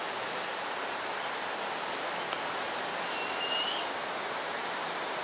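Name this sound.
owl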